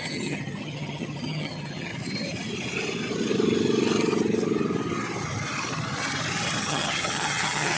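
Motorcycle and truck engines running in slow traffic, a steady mix of engine noise. One nearby engine grows louder and more pitched for a couple of seconds about three and a half seconds in, then drops back.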